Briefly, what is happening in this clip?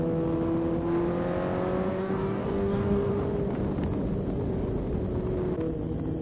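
Suzuki GSX-R600's inline-four engine running on the road, its pitch climbing and dropping sharply several times as it changes gear.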